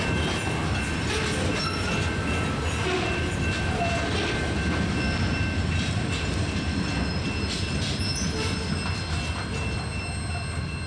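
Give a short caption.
Freight flatcars loaded with long steel rail rolling past.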